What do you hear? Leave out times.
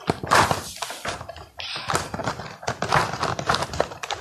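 Irregular light taps and knocks of handling on a desk.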